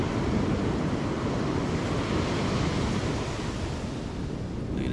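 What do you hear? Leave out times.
Ocean surf washing onto a sandy beach, with wind buffeting the microphone as a low rumble.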